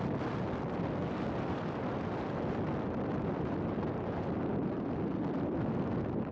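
Loud, steady wind rushing and buffeting over the camera microphone from the airflow of a paraglider in flight.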